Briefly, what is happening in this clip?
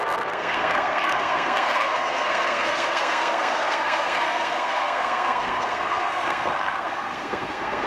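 Westland Sea King Mk41 helicopter flying past: twin turboshaft engines and main-rotor blade noise.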